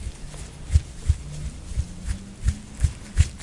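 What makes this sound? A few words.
scraping tool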